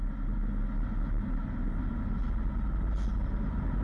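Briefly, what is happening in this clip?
Large cargo truck's diesel engine running steadily, heard from inside the cab while the truck is positioned on a ferry's car deck.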